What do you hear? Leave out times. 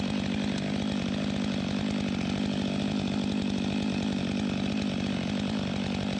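Stihl MS 500i chainsaw, a fuel-injected two-stroke, running at high revs as it cuts through a tree trunk in a felling cut.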